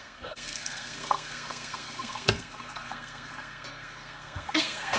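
Kitchen tap running into the sink as a steady rush of water, with a sharp knock about halfway through and a couple more clatters near the end.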